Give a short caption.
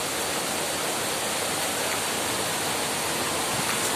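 Steady rush of flowing water, a stream or small waterfall among rocks.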